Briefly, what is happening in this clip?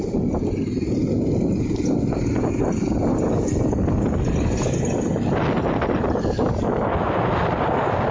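Quad (ATV) engine running as it is ridden under throttle. The sound is steady.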